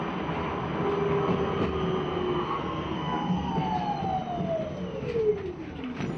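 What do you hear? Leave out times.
Electric tram running on street track, heard from inside: the whine of its traction motors glides down and up in pitch with speed over a steady rumble of the wheels on the rails.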